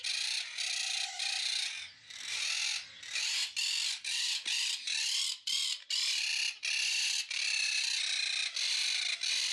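A flock of parakeets calling loudly and continuously, in shrill, closely repeated screeches.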